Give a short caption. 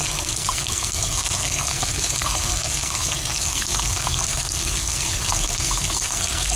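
Shallow rocky creek trickling over stones, a steady rush of running water heard through a trail camera's microphone.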